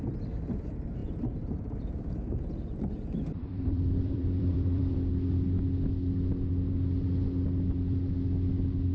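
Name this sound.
outboard motor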